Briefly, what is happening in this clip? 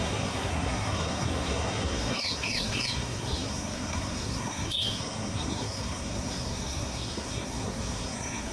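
Birds chirping and calling over a steady outdoor background hiss. The calls come in scattered clusters.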